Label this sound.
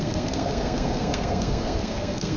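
rain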